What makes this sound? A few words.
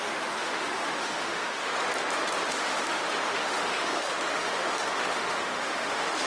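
rain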